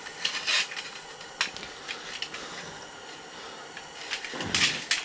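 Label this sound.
fish handling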